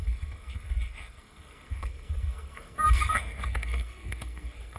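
Low, uneven rumble of wind buffeting an action camera's microphone, with faint voices of a waiting crowd of cyclists and a brief louder noise about three seconds in.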